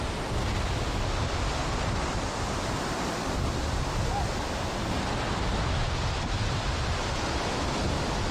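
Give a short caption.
Waterfall pouring onto rocks close by: a loud, steady rush of falling water, with an uneven low rumble beneath it.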